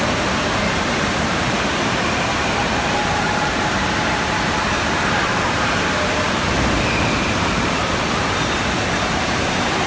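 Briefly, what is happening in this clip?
Steady din of an indoor waterpark: rushing and splashing water with faint distant voices of a crowd.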